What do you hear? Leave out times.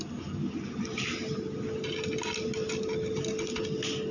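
Light kitchen handling as a breadcrumb-coated chicken patty is patted flat and set down on a plate: a few soft knocks and clicks.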